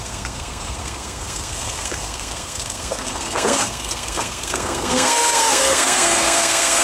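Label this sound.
jet drive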